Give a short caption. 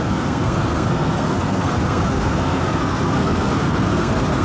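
Steady, even rushing noise of a rainstorm: heavy rain with wind.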